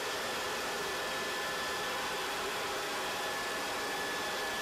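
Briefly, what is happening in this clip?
Leaf blower running steadily: a loud rush of air with a constant high whine.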